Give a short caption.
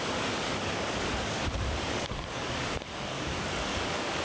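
Steady rushing of a flood-swollen river's muddy rapids churning through a rocky channel, with wind buffeting the microphone in low bumps now and then.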